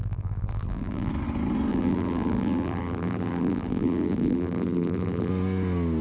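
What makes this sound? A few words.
dirt bike engine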